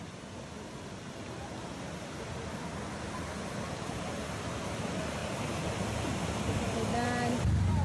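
Rushing water from a waterfall and its cascades: a steady, even hiss that grows gradually louder. A brief voice sounds near the end.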